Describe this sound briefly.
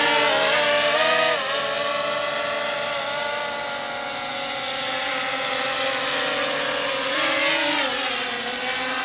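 Drone propellers buzzing in a flyby, the pitch wavering up and down as the motors change speed.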